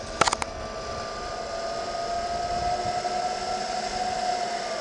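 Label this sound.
zipline trolley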